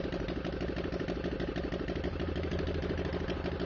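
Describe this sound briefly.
VT 85 2R 85cc inline twin-cylinder four-stroke petrol model aircraft engine running at a fairly steady speed on a test stand, turning its propeller.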